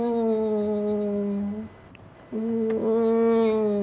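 A man's voice imitating an RC car engine: two long, held hums, each sliding slowly down in pitch, with a short break about two seconds in.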